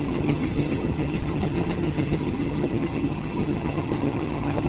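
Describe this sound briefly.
Passenger train running on the track, heard from its last carriage: a steady rumble of the wheels on the rails.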